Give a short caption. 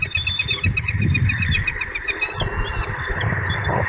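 Small wild songbirds singing around the nest tree: rapid runs of repeated high notes and short trills, over a low steady rumble.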